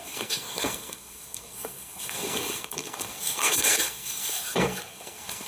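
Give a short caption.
Cardboard graphics-card box being opened and unpacked by hand: irregular sharp taps and knocks of cardboard flaps, with rustling and crinkling of paper and packaging.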